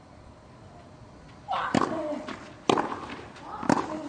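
Tennis ball struck by rackets three times, about a second apart, as a serve and rally begin on a clay court, with a brief voice sound around the first hits. Before that, a hushed stadium.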